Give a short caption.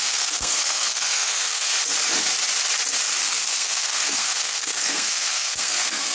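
Sliced ridge gourd, potato and chickpeas sizzling steadily in hot oil in an aluminium kadhai while a metal spatula stirs them, scraping and tapping against the pan now and then.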